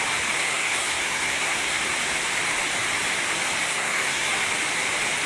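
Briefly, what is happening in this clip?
Dzhur-Dzhur waterfall.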